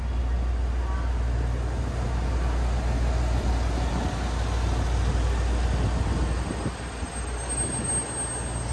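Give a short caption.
Train running on the rails with a low, steady rumble.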